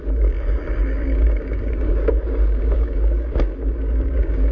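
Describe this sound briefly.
Ride noise of a bicycle rolling along a rough dirt track: a steady wind-like rumble on the microphone, broken by scattered knocks and rattles as the bike goes over bumps.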